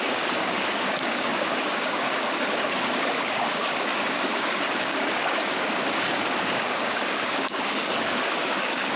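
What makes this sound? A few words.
stream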